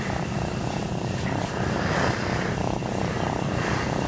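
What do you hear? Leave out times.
A domestic cat purring softly and steadily while being stroked, close to the microphone.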